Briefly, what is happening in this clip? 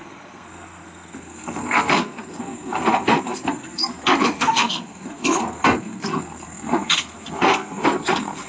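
Crawler bulldozer's steel tracks clanking and squealing against a steel truck bed as it creeps forward up the loading ramps, with an engine running low underneath.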